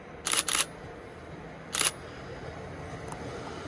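Low, steady running of a Hitachi Class 800 and 801 Azuma pair departing on diesel power, slowly growing louder as the train draws near; the 801 has only one engine working, so the 800 does most of the work. Sharp clicks cut across it, a quick pair about half a second in and one more about two seconds in.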